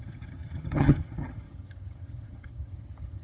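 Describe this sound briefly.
Water sloshing and knocking against a kayak hull.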